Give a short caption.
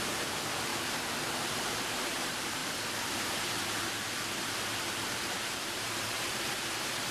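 Christ Varius automatic rollover car wash in its brush wash: a loud, steady rush of water spray and spinning brushes on the car, with a low steady hum underneath.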